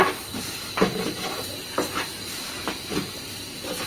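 A series of light knocks and taps, a sharper one at the start and then softer ones at irregular intervals of about a second.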